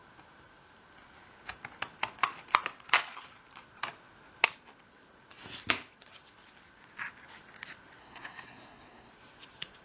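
Scissors cutting a thin acetate plastic sheet: a series of sharp snips and crisp clicks, spaced out unevenly, followed by lighter clicks and rustles as the stiff plastic sheet is handled.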